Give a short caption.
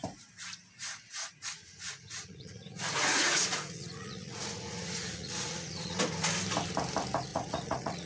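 Wet concrete in a tuff tile mould being patted and dabbed by hand and brush.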